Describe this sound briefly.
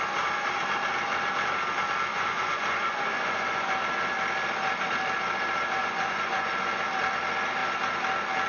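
Ford 4560 tractor's three-cylinder diesel engine running steadily at about 1,750 rpm while the tractor is driven across a field, heard close up from the mudguard. The engine speed holds even, with no dips.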